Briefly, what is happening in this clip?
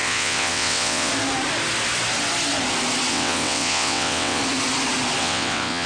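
A pack of hobby stock race cars running together on a dirt oval, a loud steady engine drone whose pitch wavers as the cars lift and accelerate through the turns.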